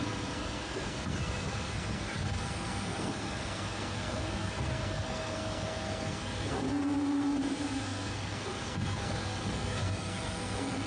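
Electro-hydraulic CNC press brake running: its electric motor and hydraulic pump give a steady hum and hiss. A louder surge about a second long comes at the start and again about halfway through.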